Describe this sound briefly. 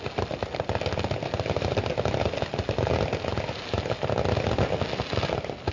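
Aerial fireworks crackling densely and continuously, a packed run of small pops with no single big burst standing out.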